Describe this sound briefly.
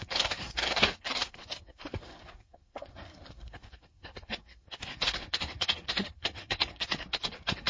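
Fast-forwarded work sounds from winding a Torquemaster garage door torsion spring.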